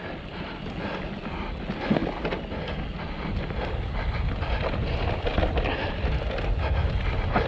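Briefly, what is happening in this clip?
Mountain bike descending a rough, rocky trail: tyres and bike rattling and knocking over rocks, with wind buffeting the microphone.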